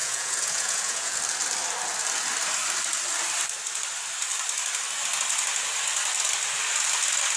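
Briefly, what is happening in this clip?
KATO N-scale 415 series electric multiple unit running along the track.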